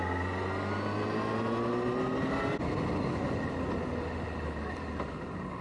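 Motorcycle engine accelerating, its pitch rising for about three seconds, then dropping suddenly at a gear change and running on more steadily.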